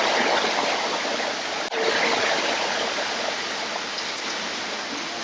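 Rushing water of a rocky creek, a steady even rush that dips briefly about one and a half seconds in.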